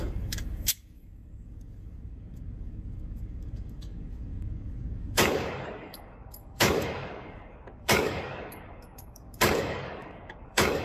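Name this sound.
pistol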